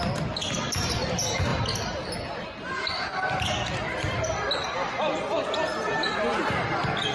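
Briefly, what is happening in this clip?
A basketball dribbled repeatedly on a hardwood gym floor, with players and spectators calling out in the gym throughout.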